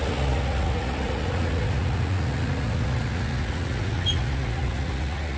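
Isuzu Giga truck's diesel engine working under load with a steady low drone as the truck creeps forward on a rain-wet steep climb, easing off about four and a half seconds in.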